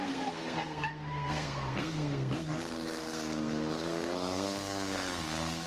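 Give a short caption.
Steyr-Puch 650TR's air-cooled flat-twin engine working hard.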